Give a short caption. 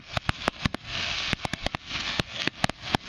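Fireworks going off in quick succession.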